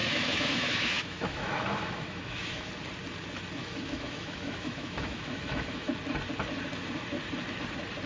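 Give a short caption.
Food frying in a nonstick pan.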